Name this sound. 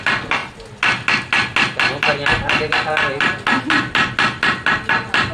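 hammer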